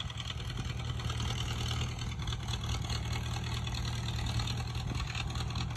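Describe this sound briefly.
Farm tractor's diesel engine running under load as it pushes soil with a front dozer blade.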